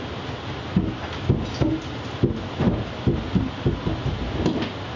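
Heavy wooden slabs and boards knocking and thudding against one another and the wall as they are shifted upright, about a dozen irregular knocks over roughly four seconds. A steady low hum runs underneath.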